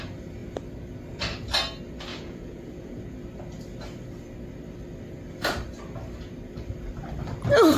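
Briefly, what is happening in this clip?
Scattered light taps and clicks of a kitten batting and chasing a toy across a wooden floor, over a steady low hum.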